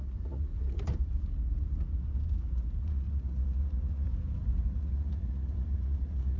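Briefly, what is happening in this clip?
Car driving on a wet road, heard from inside the cabin: a steady low rumble of engine and tyres.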